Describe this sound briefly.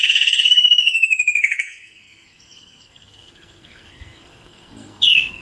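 Bird calls. A sharp call comes first.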